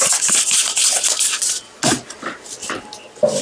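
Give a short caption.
A stack of trading cards flipped through by hand: faint, irregular clicks and rustles as each card slides off the one beneath.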